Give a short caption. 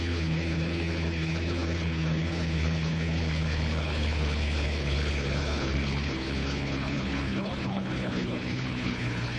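BMW M1000 RR's 999 cc inline four-cylinder engine idling steadily, its tone even, with no revving.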